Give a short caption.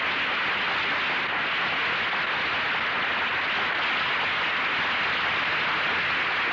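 Dense, steady applause from a studio audience, heard on an old radio transcription recording.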